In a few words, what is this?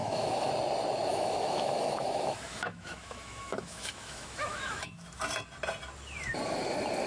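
river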